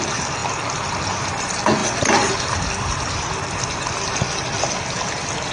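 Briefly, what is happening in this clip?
A metal spoon clinks and scrapes against a small metal saucepan as palm sugar and white sugar are stirred with a little water.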